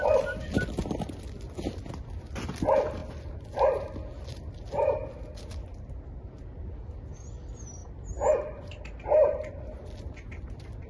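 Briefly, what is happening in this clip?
Puppies barking in short single yips, about six spread over the stretch.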